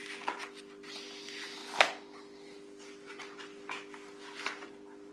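Plastic Airflaps levers on a motocross helmet being flipped by hand to move the goggles: light rustling and handling, a sharp snap about one and a half seconds in, and a few softer clicks later. A steady hum runs underneath.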